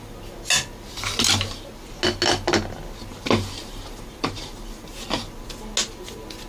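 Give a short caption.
Kitchen bowls knocking and clinking as they are handled: about ten separate sharp knocks.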